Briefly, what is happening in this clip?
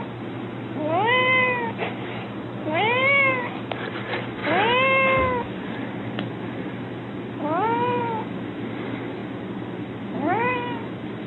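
A cat meowing over and over.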